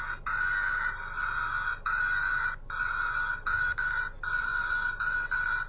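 A chorus of frogs trilling, a high, buzzy trill that runs almost without pause and breaks off briefly every half second to a second.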